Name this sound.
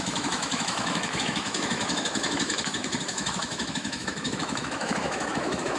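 miniature steam train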